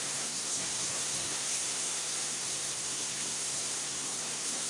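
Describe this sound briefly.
A short burst of hissing air.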